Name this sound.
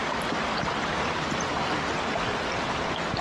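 stream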